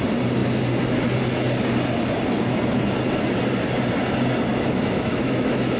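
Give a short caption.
Container freight train's loaded flat wagons rolling past, a steady, unbroken rumble of steel wheels on the rails.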